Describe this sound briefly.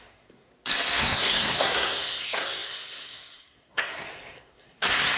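Impact wrench hammering on stubborn nuts of aircraft wing-spar bolts in three runs.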